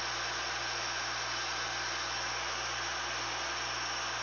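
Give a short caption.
Alexander Model 3A pantograph engraving machine running, its spindle driving a fine cutter through a German silver (nickel silver) plate.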